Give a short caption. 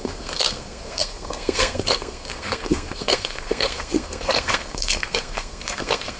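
Close-miked chewing and biting of a meal of fried tilapia, string bean adobo with liver and rice, with many short crisp crunches and crackles.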